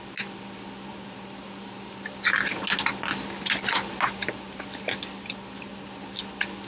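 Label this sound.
book page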